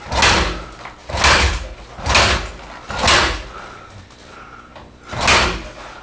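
Dirt bike being kick-started over and over: five kicks about a second apart, with a longer pause before the last, each a short whoosh of the engine turning over that never catches. The riders later put the failure to start down to fuel not getting through.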